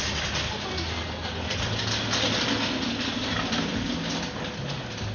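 Wheeled metal racks loaded with badminton racket frames rattling and clattering as they are pushed and rolled, with many small clicks and knocks over a low rumble.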